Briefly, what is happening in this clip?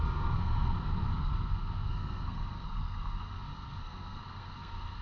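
BMW K1600GTL motorcycle's inline-six engine running at low road speed, with a deep rumble and a steady whine, gradually getting quieter as the bike slows.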